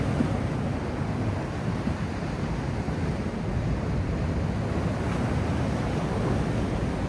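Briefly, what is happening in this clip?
Sea waves breaking and washing on the shore, a continuous surf noise that swells louder in slow surges several times.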